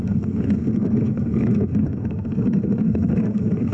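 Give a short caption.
Fat bike moving along a dirt trail: a steady rumble of the wide tyres, with many small clicks and ticks.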